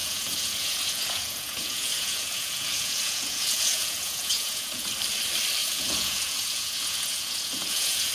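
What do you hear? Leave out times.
Boiled mutton pieces sizzling steadily as they fry in oil in a nonstick karahi. A wooden spoon stirs them, with an occasional click or scrape against the pan.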